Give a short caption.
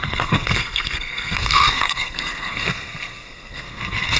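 Waves washing on the beach and wind rushing on the microphone.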